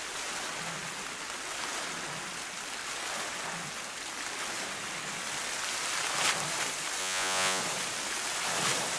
Vilnius, Lithuania - Dancing fountain in the middle of a park
A short routine of a programmed dancing fountain, captured with ZOOM H5. The strength of water streams keeps changing in different intervals, and then abruptly stops, leaving us with surrounding park ambience.